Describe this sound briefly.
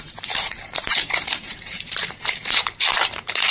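A paper-and-foil candy wrapper being torn open and crinkled by hand, in short bursts of sharp crackling tears with brief pauses between them.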